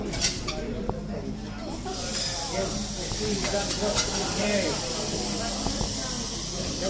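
A steady hiss of flame starts about two seconds in as the cocktail is set alight and burns, under faint chatter of onlookers.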